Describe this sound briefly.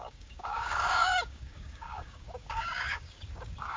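A flock of chickens clucking.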